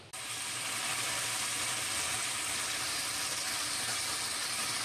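Food cooking in pots on a stovetop, a steady sizzling and bubbling hiss that starts abruptly a moment in.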